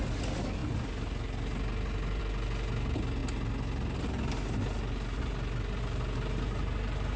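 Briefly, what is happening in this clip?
A Mahindra jeep's engine running steadily, heard from inside the open cab as it drives on a rough muddy track.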